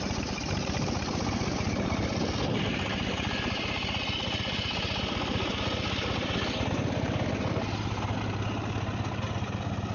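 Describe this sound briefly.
Homemade table-mounted circular saw running and ripping a teak beam lengthwise into boards: a loud, steady machine noise with a high whine that shifts in pitch a few times.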